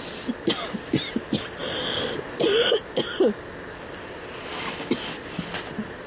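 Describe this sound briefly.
A woman coughing in a fit.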